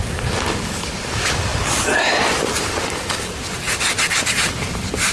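Fingers rubbing and scraping dirt off a freshly dug quartz crystal: faint, scratchy strokes, coming quickest about three and a half to four and a half seconds in, with one louder soft rush of noise about one and a half seconds in.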